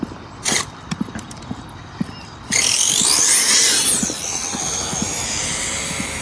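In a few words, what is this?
RC car motor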